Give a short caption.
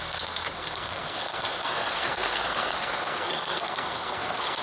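Live-steam G scale model locomotive running, with a steady steam hiss and the wheels of the train clicking over the track.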